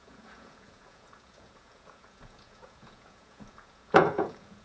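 Battered fish pieces frying in an electric deep fryer's hot oil: a quiet, steady bubbling and sizzling, broken by one sudden loud knock about three and a half seconds in.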